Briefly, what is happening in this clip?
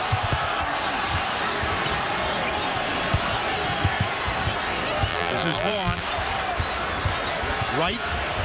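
A basketball being dribbled on a hardwood court, with short sneaker squeaks, over steady arena crowd noise during live play.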